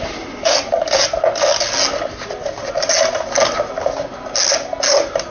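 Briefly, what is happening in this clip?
Socket ratchet clicking in short, irregular strokes as it turns bolts on a motorcycle engine's valve cover.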